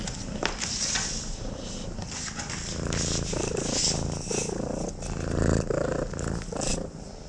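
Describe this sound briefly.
Domestic cat purring close to the microphone, a steady pulsing low rumble, with scattered soft knocks and rustles.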